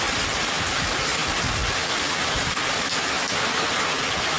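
Steady rain falling in strong gusting wind, with a low rumble of wind hitting the microphone about one and a half seconds in.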